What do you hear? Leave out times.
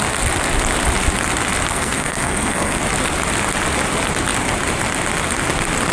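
Rain falling steadily as an even hiss.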